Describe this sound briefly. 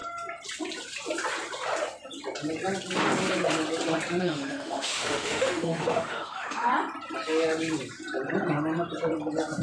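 Water sloshing and splashing as laundry is washed, with people talking in the background.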